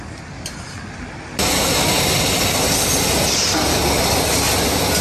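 Steady roar of a row of high gas burners under woks, with the food in them hissing and a metal clink from the cooking. It starts abruptly about one and a half seconds in, after quiet street background.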